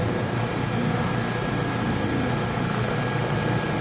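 Steady, even background noise with a faint thin tone running above it.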